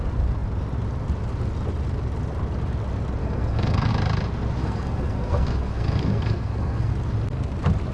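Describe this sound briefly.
Steady low rumble of a small fishing boat at sea, with a few louder rushing swells of noise.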